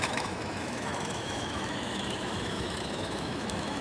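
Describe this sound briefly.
Small radio-controlled car driving on concrete, a faint whine rising and falling over a steady outdoor hiss.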